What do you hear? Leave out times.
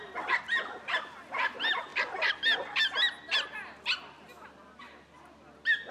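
A dog barking over and over in quick, excited runs while it works an agility course, with a couple of short pauses.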